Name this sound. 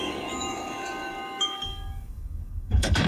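wind chime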